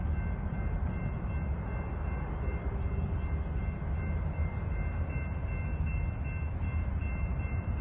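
Steady low rumble, as of wind buffeting a phone's microphone outdoors, with three faint, steady high-pitched tones running over it.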